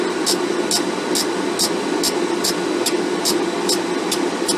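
Opened show laser projector running, with a steady ticking about two and a half times a second over a constant low hum. The owner says its galvos aren't kicking in correctly and suspects an iffy galvo power supply.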